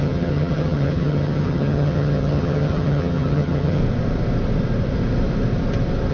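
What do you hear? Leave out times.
Fendt 412 Vario tractor's diesel engine running steadily under load, heard from inside the cab.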